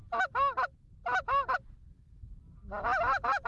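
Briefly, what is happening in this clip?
Geese honking.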